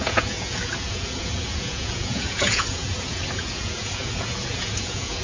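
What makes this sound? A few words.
water splashing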